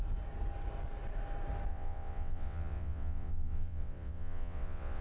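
Jet airliner's engines running at taxi power, a steady whine over a rumble, with heavy wind buffeting the microphone.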